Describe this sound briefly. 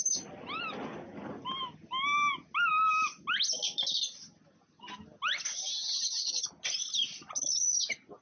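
Baby long-tailed macaque crying in distress: a long, broken series of shrill screams, mixed with short arching whimper calls that come in runs of two or three. These are the cries of an infant upset at its mother leaving.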